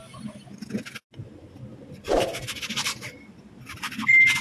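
Serrated kitchen knife sawing lengthwise through an eggplant on a wooden chopping board: soft scraping strokes in two short runs, with a light knock on the board a little over two seconds in.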